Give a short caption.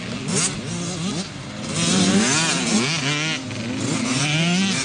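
Several racing motorcycles revving hard. The engine pitch climbs and drops again and again as the bikes accelerate and shift, and the notes of different bikes overlap.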